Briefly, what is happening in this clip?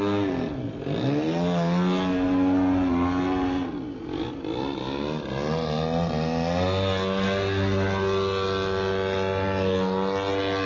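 A 35% scale Aeroworks Extra 260 radio-control aerobatic plane's engine and propeller, running in flight.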